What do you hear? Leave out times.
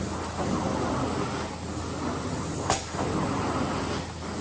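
Carpet-cleaning extraction machine running.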